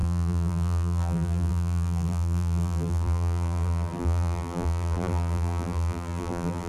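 A 50 hp outboard motor driving a small boat along at cruising speed, running loud and steady. About three seconds in its even drone breaks up and turns rougher.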